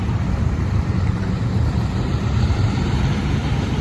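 Steady low rumble of motor-vehicle engines and traffic.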